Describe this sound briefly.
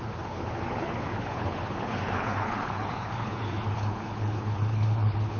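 Electric chainsaw chain sharpener (Harbor Freight Chicago Electric) running with a steady motor hum.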